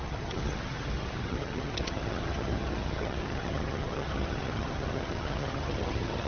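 Shallow river flowing over rocks: a steady rush of running water, with a couple of light clicks about half a second and two seconds in. The sound cuts off suddenly near the end.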